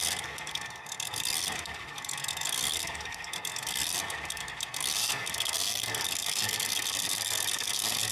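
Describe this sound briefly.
Pulling tractor's V8 engine with open individual exhaust stacks, heard from on board.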